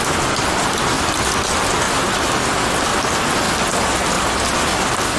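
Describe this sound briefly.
Steady heavy rain.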